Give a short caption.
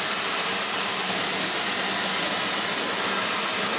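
Metal hand tools clicking and tapping as a wrench turns a bolt-type puller on a water pump pulley.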